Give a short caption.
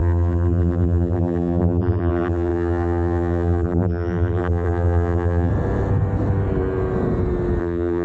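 Kawasaki Ninja 250R's parallel-twin engine with aftermarket headers and exhaust, running at steady high revs while ridden. Its pitch dips and climbs back several times as the throttle is eased and rolled on. Wind rumbles on the microphone.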